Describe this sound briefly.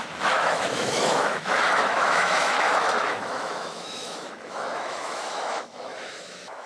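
Quantya electric off-road motorcycle riding on snow.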